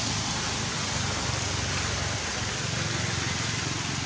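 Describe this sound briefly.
Steady outdoor background noise: an even hiss with an unsteady low rumble underneath.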